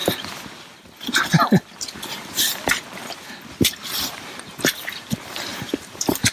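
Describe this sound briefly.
Footsteps of hikers in rubber gumboots on a muddy trail: an irregular run of squelches, clicks and knocks, with rustling of gear and vegetation.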